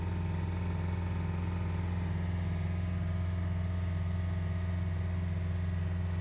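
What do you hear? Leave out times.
Motorboat engine running steadily at high revs, near 3000 rpm, a deep unbroken drone. It is working hard against a strong current, which holds the boat to about 4.5 knots.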